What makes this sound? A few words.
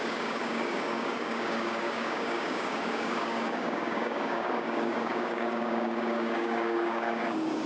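engine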